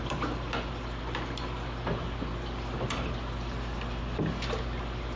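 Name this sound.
water splashing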